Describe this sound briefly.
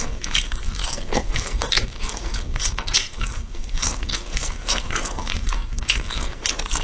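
Close-miked chewing and biting of spicy gluten strips (da la pian, a latiao snack): a dense, irregular run of small mouth clicks.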